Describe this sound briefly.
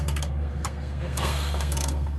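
Hand ratchet wrench driving a bolt up into a bus's steel floor rib.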